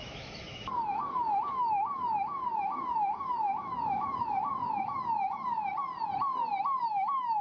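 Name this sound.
siren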